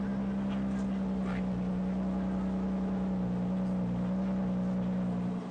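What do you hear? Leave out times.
Ford GT's twin-turbo V6 running loudly at a steady, constant pitch.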